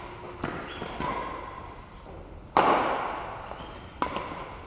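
Badminton racket strings hitting a shuttlecock during a doubles rally: four sharp cracks a second or so apart, the loudest about two-thirds of the way through, each ringing on in the large hall.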